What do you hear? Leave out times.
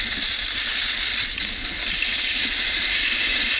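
Snowboard sliding and scraping over packed snow: a steady hiss.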